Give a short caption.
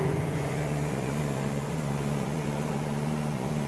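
Steady drone of a single-engine light aircraft's engine and propeller, heard from inside the cabin.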